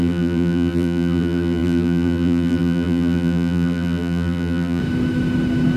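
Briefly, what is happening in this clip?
Boeing 737-600's CFM56-7B jet engines idling, heard inside the cabin by the wing: a steady hum and rumble with several constant whining tones.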